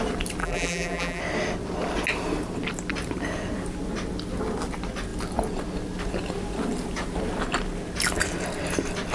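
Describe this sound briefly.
Close-miked chewing and biting of chicken momo dumplings: soft, wet, irregular mouth sounds with a few sharp clicks.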